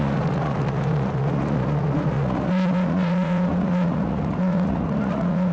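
A 1215 cc motorcycle's engine running at steady road speed, under heavy wind and road noise on the bike-mounted camera.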